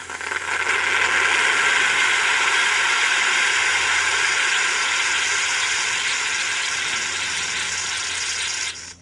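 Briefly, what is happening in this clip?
Stovetop moka pot on a gas camping-stove burner hissing and sputtering loudly as the coffee comes through and steam blows out of the top.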